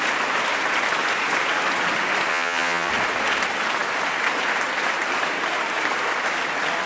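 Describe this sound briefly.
Concert audience applauding, steady and sustained clapping.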